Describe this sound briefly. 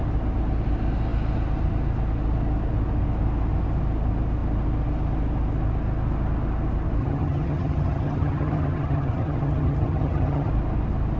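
Isuzu KK-LR233J1 city bus under way, heard from inside the cabin.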